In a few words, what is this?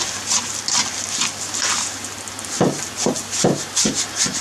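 mixing bowl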